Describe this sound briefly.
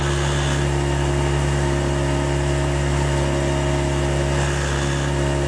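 Outboard motor of a coaching launch running at a steady, even speed, with a strong low hum that does not change.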